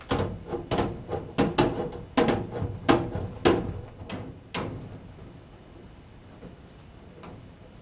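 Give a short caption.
Hand snips cutting through quarter-inch wire mesh (hardware cloth), each cut a sharp snap.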